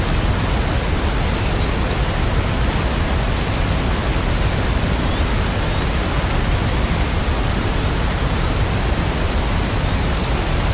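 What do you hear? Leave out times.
Steady rain as an even, unbroken hiss, heaviest in the low end, with no single drops or thunderclaps standing out.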